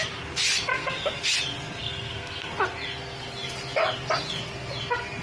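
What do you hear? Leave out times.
Chickens clucking in short runs of two to four quick notes, with a few brief rustles in between.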